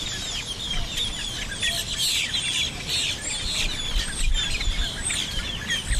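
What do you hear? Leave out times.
Many small birds chirping and twittering together in a dense, continuous chorus of short high chirps, with occasional low thumps.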